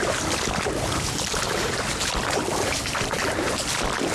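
Wellington boots wading through shallow floodwater on a path, splashing with each step, about two steps a second.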